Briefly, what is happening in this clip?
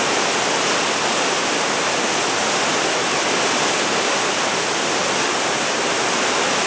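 Small mountain waterfall cascading down a stepped rock face: a steady, even rush of falling water.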